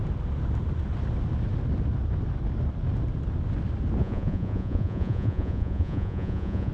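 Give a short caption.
Steady wind rush buffeting the microphone of a camera on a moving motorcycle.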